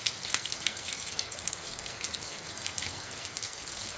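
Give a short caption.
Steady rain falling, heard from under a tiled veranda roof, a dense patter of drops splashing on wet paving and dry leaves.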